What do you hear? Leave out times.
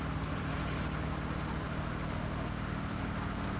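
Engine running steadily: a constant low hum under a dense, even noise.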